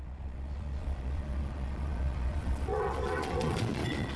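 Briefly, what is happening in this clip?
Norfolk Southern diesel freight locomotives rolling past close by.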